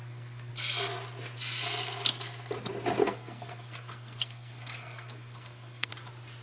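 Leftover gasoline let out of a pressurised fuel line as its valve tab is pushed in, hissing and splattering into a drip pan. The flow starts about a second in, is strongest for a couple of seconds, then dwindles to scattered drips. A steady low hum runs underneath.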